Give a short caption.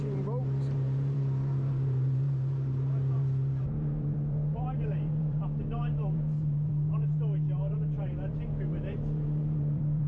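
Motorboat engine running at high revs with the boat under way at speed: a steady drone.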